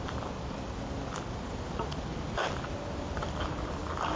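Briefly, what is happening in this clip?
Footsteps crunching on a gravel trail: scattered, irregular crunches and clicks over a steady background hiss.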